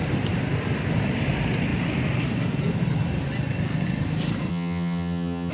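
A steady low rumble of outdoor background noise, with a thin, steady high whine above it.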